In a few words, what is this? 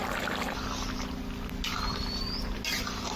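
boiling curry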